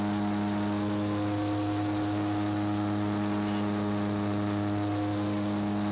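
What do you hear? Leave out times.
Fairchild Metroliner's Garrett TPE331 turboprop engine and propeller droning steadily in descent, heard from inside the cabin beside the propeller.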